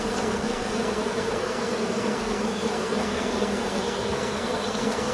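A colony of honeybees buzzing around an opened hive in a steady, even hum.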